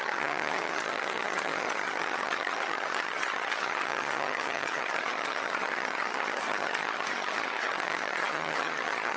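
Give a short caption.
A large crowd applauding, dense and steady, kept up without a break.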